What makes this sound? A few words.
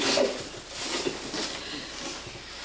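muffled voice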